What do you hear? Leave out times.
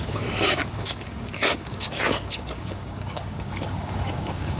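Mouth sounds of eating by hand close to the microphone.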